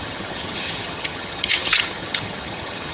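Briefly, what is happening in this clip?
Light handling of a clear plastic model-kit canopy sprue and a small polythene zip-lock bag.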